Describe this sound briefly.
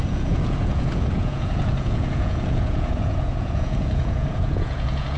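A fishing trawler's engine running with a steady low drone as the boat motors along the channel.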